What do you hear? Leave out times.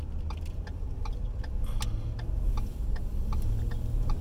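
Road and engine noise inside a moving car's cabin.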